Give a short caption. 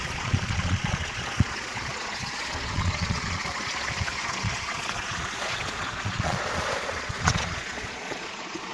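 River water running over rocks: a steady rushing hiss. Irregular low thumps and a few sharp clicks come and go over it.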